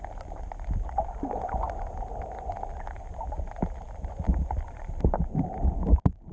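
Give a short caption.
Underwater ambience heard through a camera's waterproof housing: a steady low rumble of moving water with many scattered clicks and crackles.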